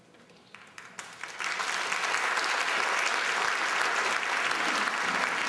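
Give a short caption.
Audience applauding.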